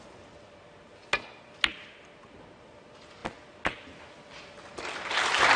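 Snooker balls clicking sharply in two pairs: the cue striking the cue ball and the cue ball hitting a red, then two more ball contacts about two seconds later as the red is potted. Audience applause starts to rise near the end.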